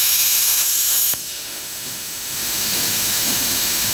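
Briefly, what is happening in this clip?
CNC plasma torch cutting a round steel tube turned on a rotary axis.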